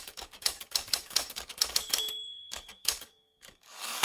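Typewriter keys striking rapidly for about two seconds, then the typewriter's bell rings once, followed by a few more key strikes near the end.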